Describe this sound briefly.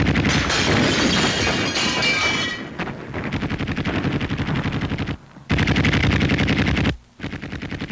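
Machine-gun fire: a fast, continuous rattle of shots.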